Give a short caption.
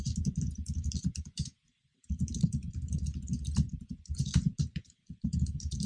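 Fast typing on a computer keyboard.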